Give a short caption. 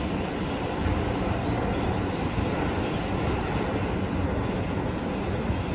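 Kawasaki R211A subway train running express through the tunnel, a steady loud rumble of wheels on rail with a few faint clicks.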